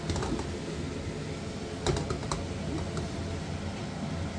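Water boiling in a pan around a block of instant noodles, with a few small ticks and pops about two seconds in, over a steady low hum.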